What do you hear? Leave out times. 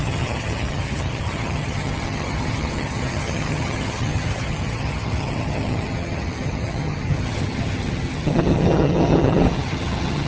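Sea waves breaking and washing up a sandy beach, a steady rushing hiss with wind on the microphone.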